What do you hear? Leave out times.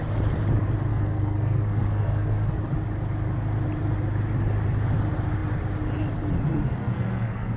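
A boat's outboard engine running steadily under way.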